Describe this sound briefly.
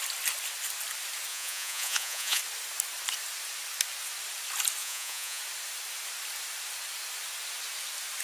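Shallow water trickling steadily, with irregular splashes and drips as a wolverine wades and paws through the pool.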